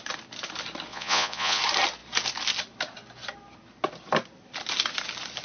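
Plastic-wrapped sticker sheets and note pads sliding out of a cardboard box and crinkling as they are handled, an irregular rustle with louder stretches and a couple of sharp taps about four seconds in.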